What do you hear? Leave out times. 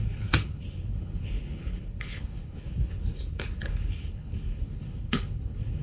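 Oracle cards being handled one at a time: card stock sliding and rubbing.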